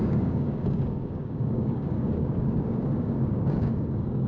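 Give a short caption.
Inside the cabin of a Mk1 Audi TT with its 1.8-litre turbocharged four-cylinder (BAM 225) engine.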